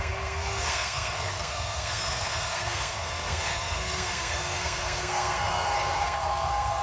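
Small electric motors of a Huina 580 RC excavator whining in short rising-and-falling arcs as the arm and bucket dig into soil, over a steady hiss.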